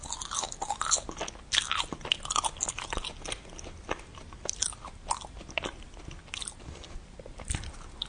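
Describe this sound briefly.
Close-miked chewing of soft, foamy marshmallows.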